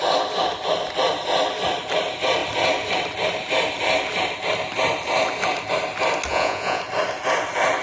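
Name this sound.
model train sound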